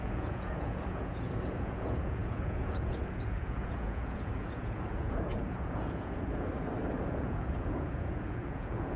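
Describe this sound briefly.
Steady city traffic noise with a low rumble, swelling now and then as vehicles pass.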